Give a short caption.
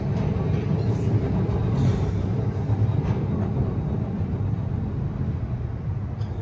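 TECO Line streetcar running along its track, a steady low rumble of motor and wheels heard from inside the front cab.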